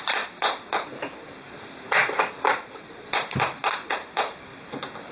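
Wooden peg-puzzle pieces clacking against the wooden puzzle board and tabletop as they are handled: about fifteen short, sharp knocks at an uneven pace, some in quick pairs.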